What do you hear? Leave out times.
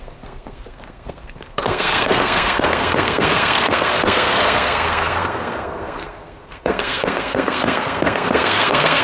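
A Röder Chaos Kometen firework battery (49 shots of 20 mm turning coloured comets) firing in salvos.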